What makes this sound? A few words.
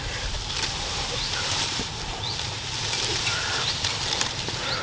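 rustling grass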